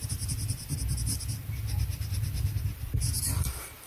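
Spektrum Noir Colour Blend coloured pencil shading on paper in quick, even back-and-forth strokes, filling a swatch, which stop about one and a half seconds in. A single light knock follows a little after three seconds.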